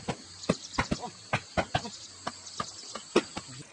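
A quick, irregular series of sharp knocks, about three a second, the loudest near the end, like hard objects striking. Under them runs a steady high-pitched whine that cuts off near the end.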